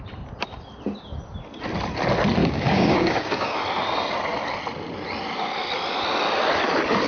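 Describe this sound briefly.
A DEERC RC car's electric motor whining up and down in pitch as the car speeds up and slows, with its tyres rolling over asphalt; a few sharp knocks.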